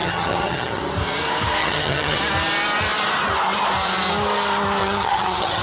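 Several racing karts' two-stroke engines running around the circuit, each pitch rising and falling in turn as the karts accelerate and lift off through the corners.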